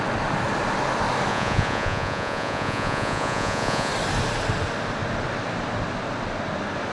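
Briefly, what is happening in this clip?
Mercedes-Benz Citaro city bus driving along a street.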